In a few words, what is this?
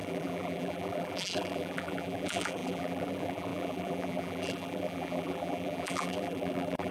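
mechanical keyboard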